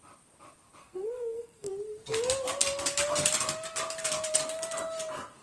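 A bulldog whining while it chases a laser dot, its claws clicking on a hardwood floor. A short wavering whine comes about a second in, then a long whine that slowly rises in pitch for about three seconds over fast claw clicks.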